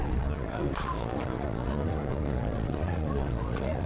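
Softball bat striking the ball once with a sharp crack about a second in, the hit that puts the batter on the run, over faint background voices and a steady low rumble.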